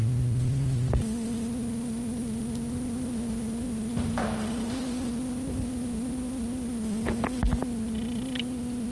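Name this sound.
hum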